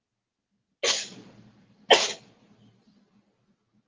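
A person sneezing twice, about a second apart, each a sharp burst that quickly fades.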